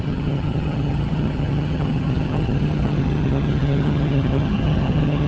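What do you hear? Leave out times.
Bobcat compact track loader's diesel engine running steadily.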